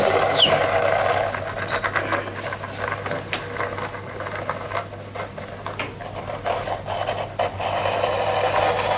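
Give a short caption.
Plastic toy car-carrier truck pushed by hand along a tiled floor: a steady whirring scrape of its wheels rolling on the tile, broken by three short pauses.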